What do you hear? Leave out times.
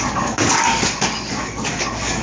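Boxing gloves punching a hanging heavy bag: a string of smacks at irregular intervals, some in quick pairs.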